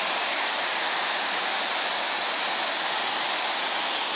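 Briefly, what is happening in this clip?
Steady rush of falling water.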